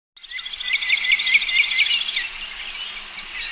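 A songbird singing outdoors: after a moment of silence, a rapid high trill of repeated notes for about two seconds, then scattered fainter chirps over faint steady outdoor background noise.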